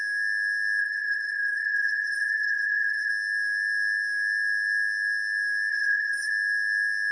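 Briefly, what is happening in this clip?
A steady high-pitched pure tone.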